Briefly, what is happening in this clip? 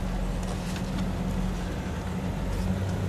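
Chevrolet Express high-top van's engine running low and steady as the van crawls down a steep slickrock slope, growing slowly louder as it comes closer.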